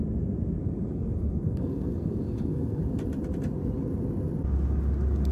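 Jet airliner cabin noise by a window seat: a loud, steady low rumble of the engines and rushing air, deepening from about three-quarters of the way in, with a few faint clicks near the middle.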